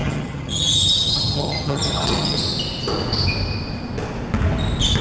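Basketball game on a wooden court: many short high-pitched sneaker squeaks as players cut and stop, with a few sharp thuds of the ball bouncing, in a large hall.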